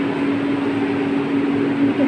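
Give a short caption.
A steady machine hum at one pitch over an even hiss.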